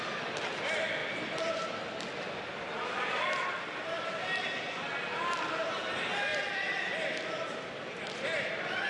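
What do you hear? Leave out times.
A hard hand-pelota ball bouncing on the fronton floor between points while voices murmur.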